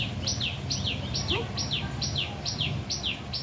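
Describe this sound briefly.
A bird calling.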